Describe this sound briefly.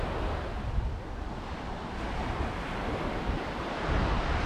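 Surf washing onto a sandy beach in swells, with wind rumbling on the microphone.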